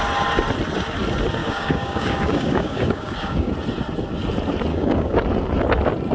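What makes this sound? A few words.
helicopter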